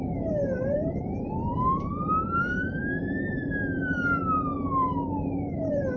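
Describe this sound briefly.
Ambulance siren in wail mode, heard from inside the vehicle.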